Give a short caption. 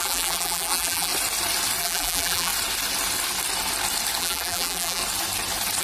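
Boiled noodles deep-frying in hot oil: a steady, even sizzle of bubbling oil.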